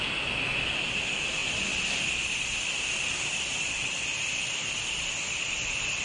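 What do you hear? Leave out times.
Pressure washer spraying water.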